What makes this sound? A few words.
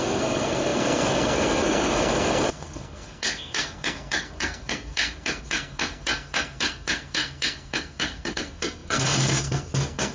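blow torch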